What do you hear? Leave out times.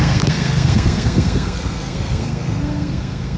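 A motor vehicle passing by.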